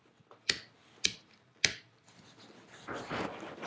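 Three sharp clicks about half a second apart, then a rustling, scraping noise near the end.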